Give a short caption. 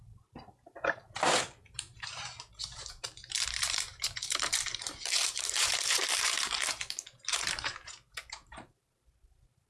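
Panini Prizm hobby boxes and their foil card packs being opened and handled: bursts of tearing and crinkling.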